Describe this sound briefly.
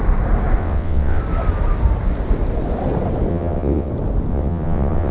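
Airflow buffeting the microphone of a paraglider pilot's camera in flight.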